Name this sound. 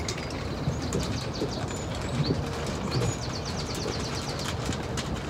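sheep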